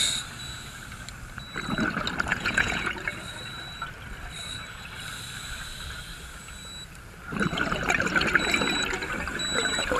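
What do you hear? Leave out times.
Scuba diver breathing through a regulator, heard underwater through the camera housing.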